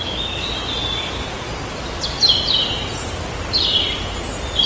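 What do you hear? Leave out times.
Forest birds singing.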